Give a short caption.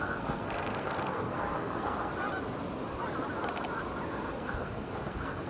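A distant flock of geese honking and chattering continuously, with a few brief high ticks over it.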